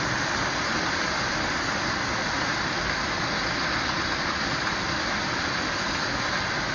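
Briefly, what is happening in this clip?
Light hailstorm: hail and rain falling steadily, an even hiss that does not let up.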